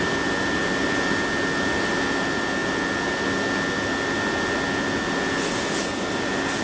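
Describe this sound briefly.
Southeastern Class 375 Electrostar electric multiple unit standing at close range, its onboard equipment giving a steady whirring noise with a high whine and a low hum.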